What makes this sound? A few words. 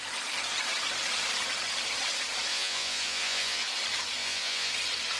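deep frying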